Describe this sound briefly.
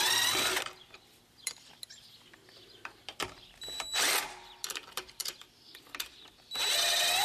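Cordless drill/driver run in four short bursts, spinning up each time, with sharp metallic clicks of a wrench between them, as fittings are worked off a sprayer boom pipe.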